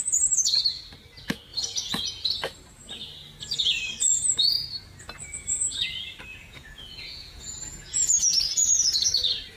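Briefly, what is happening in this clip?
Birds chirping and calling in repeated bursts of quick, high notes.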